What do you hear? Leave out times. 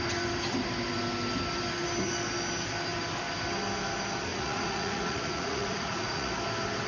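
Daewoo Puma 200MS CNC turn-mill center running under power: a steady mechanical whine made of several held tones.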